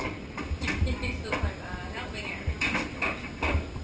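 About half a dozen irregular clicks and knocks from a child's ride-on fire truck being bumped and handled as a toddler is helped back into its seat, with a faint voice in between.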